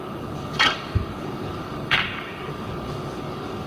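Snooker break-off shot: a sharp click as the cue strikes the cue ball about a second in, then a second click with a short ringing rattle just over a second later as the cue ball hits the pack of reds.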